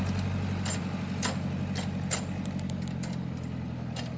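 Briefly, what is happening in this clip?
John Deere 3020 tractor's four-cylinder engine running at a steady speed as the tractor is driven on gravel.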